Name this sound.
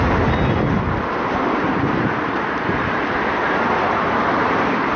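passenger train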